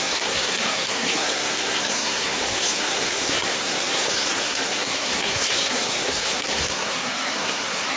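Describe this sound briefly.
Round fish balls deep-frying in hot oil in a wok: a steady sizzle with small spattering crackles, its tone changing abruptly a few times.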